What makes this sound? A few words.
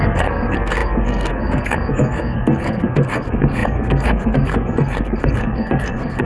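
paper dabbing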